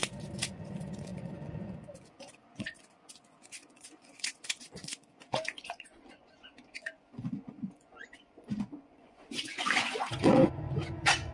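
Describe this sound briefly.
Garlic cloves being peeled by hand, with small crackles and clicks of papery skin, and cloves dropping into a glass bowl of water.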